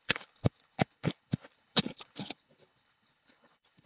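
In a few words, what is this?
digging tool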